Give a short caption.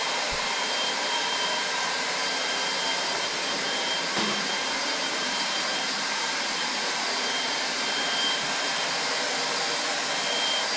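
An electric blower motor running steadily: a constant airy whir with a faint high whine over it.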